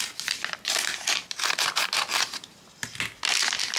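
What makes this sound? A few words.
foil packet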